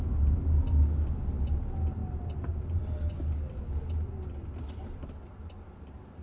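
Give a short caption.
Road and tyre rumble inside the cabin of a Jaguar I-Pace electric car driving along a city street.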